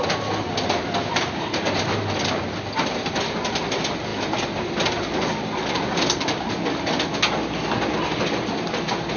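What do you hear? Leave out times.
Steady heavy rain with fine dripping and pattering, a dense even hiss.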